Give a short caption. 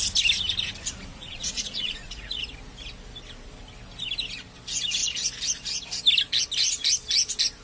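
Budgerigars chirping and chattering in fast, high, scratchy spells broken by short pauses.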